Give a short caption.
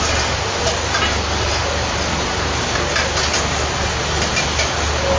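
A few scattered sharp clicks and light rattling from popcorn in a small stainless-steel saucepan as it is tipped and shaken, over a steady low hum and hiss.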